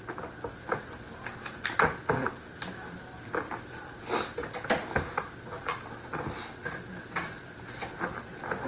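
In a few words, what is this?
vinyl wrap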